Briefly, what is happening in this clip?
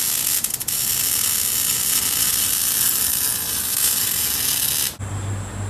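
Metalwork on the exhaust tailpipe as the new tips go on, with sparks flying: a quick run of sharp clicks.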